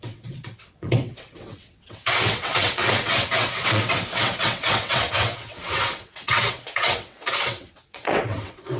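A wide paintbrush scrubbing paint onto the edge of a painted wooden panel, with rapid scratchy back-and-forth strokes. The strokes are sparse and soft at first, run about three or four a second from about one and a half seconds in, and end with a few separate louder strokes.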